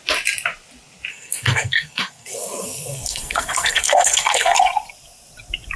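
A few light clicks and taps as a ceramic bowl is handled, then milk pouring from a carton onto granola and strawberries in the bowl: a splashing trickle of about two and a half seconds.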